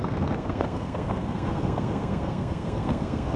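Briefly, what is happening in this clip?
Wind buffeting a handlebar-mounted action camera's microphone as a road bike rolls along asphalt: a steady low rumble of wind and tyre noise with a few faint clicks.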